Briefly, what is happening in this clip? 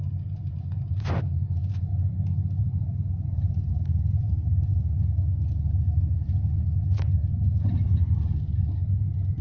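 Inside an intercity bus moving through traffic.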